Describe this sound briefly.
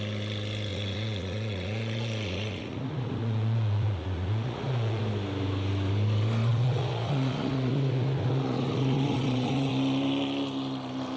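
Lamborghini Aventador SV's naturally aspirated V12 through a straight-pipe Fi exhaust, running loudly at low revs with a steady deep note.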